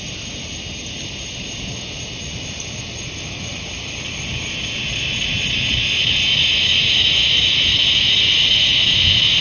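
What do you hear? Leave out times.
Evening insect chorus.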